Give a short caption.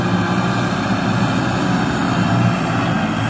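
Kubota M6040 tractor's diesel engine running steadily as the tractor works the field with its front blade and disc harrow.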